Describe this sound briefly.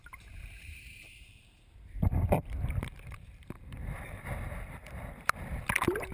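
Water sloshing and gurgling around a waterproof action camera riding at the surface, muffled whenever it dips under.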